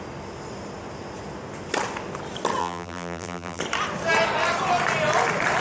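Tennis ball struck by rackets: a serve about one and a half seconds in, the return under a second later and another hit about a second after that, over the low hum of an outdoor court crowd. A voice comes in near the end.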